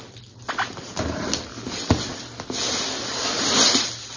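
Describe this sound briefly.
Rustling and crinkling as a Michael Kors tote bag is handled and turned over, with a few sharp clicks from its straps and hardware.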